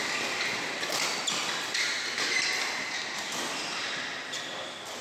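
Badminton rackets striking a shuttlecock in a quick doubles exchange: three sharp hits in the first two seconds, a couple of lighter ones soon after, and a faint one later. Steady background noise of a large hall.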